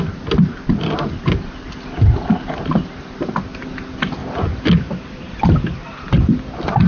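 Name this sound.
boat hull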